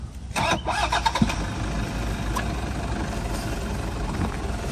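An off-road SUV's engine running at low revs, a steady low rumble, with a short louder noise about half a second in.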